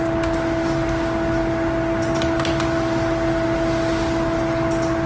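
A faint steady tone, one pitch with a second an octave above it, holding unchanged, with a few faint clicks.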